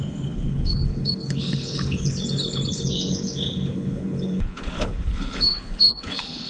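Small birds chirping and trilling, with several overlapping calls, over a low steady hum that stops about four seconds in.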